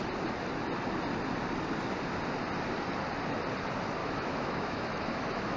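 Steady rush of fast-flowing water from the Cline River running high and silty in flood.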